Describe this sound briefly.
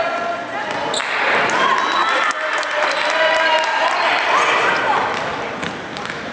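Basketball game sounds in a large gym: the ball bouncing on the hardwood court among frequent short knocks, with players, coaches and spectators shouting and calling out, echoing in the hall.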